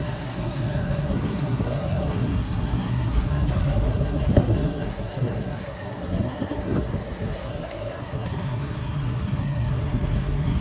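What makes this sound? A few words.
truck engine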